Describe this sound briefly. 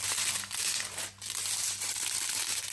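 Small plastic bags of diamond-painting drills crinkling as they are handled, with irregular crackles throughout.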